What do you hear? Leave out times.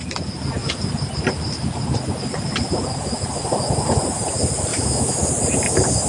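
Steady insect chorus in woodland, a continuous high pulsing trill over a faint hiss, with a few light knocks here and there.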